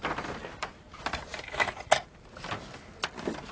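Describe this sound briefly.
Light clicks and rustling of papers and a folder being handled at an office desk.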